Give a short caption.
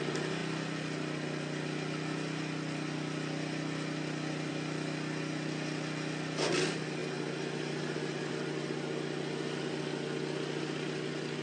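AL-KO Snowline 760 TE 13 hp petrol snow blower running steadily under load while clearing snow.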